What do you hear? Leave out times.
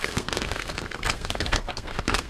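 Paper bags being crinkled and crumpled in a dense, continuous crackle.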